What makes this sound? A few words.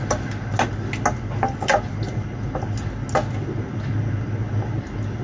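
kitchen utensils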